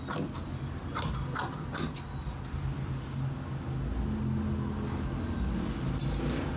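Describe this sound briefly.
Handling noise.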